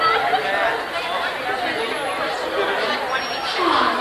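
Students chatting in a group, several voices overlapping into an indistinct babble with no single clear voice.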